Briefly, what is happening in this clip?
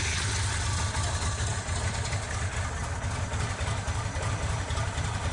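Flooded VW Vanagon flat-four engine running steadily with the throttle held wide open, being brought back while its injectors are plugged back in and its timing adjusted by hand. A steady hiss sits over the engine.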